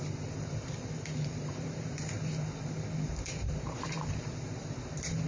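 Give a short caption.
Fresh snow peas being trimmed by hand.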